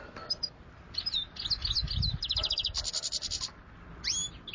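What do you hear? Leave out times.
European goldfinch × canary hybrid (a goldfinch mule) singing: a run of short twittering phrases and sweeping chirps.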